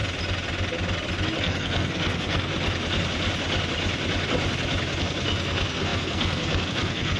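Engine of road-construction machinery running steadily, with a rapid, even knocking beat.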